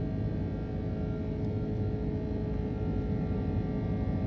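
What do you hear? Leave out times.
Jet airliner cabin noise while climbing after takeoff.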